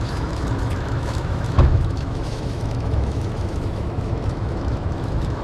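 Wind buffeting the microphone: a steady low rumble, with one sharp knock about one and a half seconds in.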